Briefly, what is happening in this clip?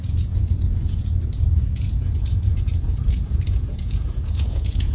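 Horse's hooves on sand arena footing at a trot: a soft, irregular patter of hoofbeats over a steady low rumble.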